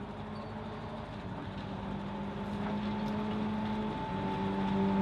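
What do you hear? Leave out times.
O&K narrow-gauge diesel locomotive hauling a passenger train. Its engine gives a steady drone that grows louder as the train approaches.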